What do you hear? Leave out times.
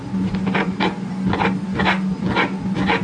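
Kitchen knife chopping calabresa sausage against a wooden cutting board.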